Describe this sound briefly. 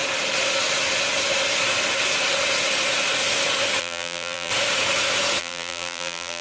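Stainless-steel electric water pump running steadily to drive a microbubble aerator. It gives a constant hum with a steady hiss over it.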